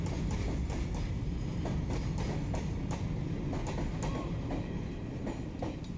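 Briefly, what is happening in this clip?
Freight train of covered goods wagons rolling past at close range: a loud, steady rumble with the wheels clacking irregularly over the rail joints.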